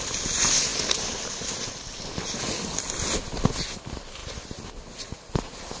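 Footsteps along a forest trail through undergrowth, with rustling and a few irregular soft thumps.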